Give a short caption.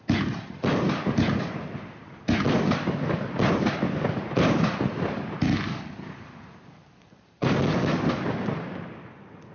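Funke Blaublink-Brokat 16-shot, 30 mm fireworks battery firing: a fast, uneven run of loud bangs from the shots lifting off and bursting, each trailed by an echo.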